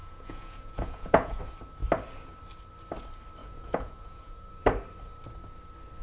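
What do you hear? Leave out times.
Silicone spatula stirring and scraping a granulated-sugar lip scrub in a glass bowl: irregular soft knocks and gritty scrapes against the glass as the sugar is worked into the thick base.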